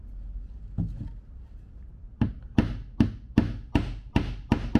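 Hammer tapping a small nail into glued plywood frame pieces on a workbench. After a single soft knock, it strikes a quick, even series of about eight blows, roughly three a second, starting about halfway through.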